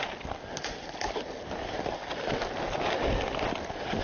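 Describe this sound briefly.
Dead, dry lower branches of spruce and balsam fir being snapped off and gathered by hand: a scattered series of sharp twig cracks and crackles over brushing and rustling through the branches, with some footsteps in snow.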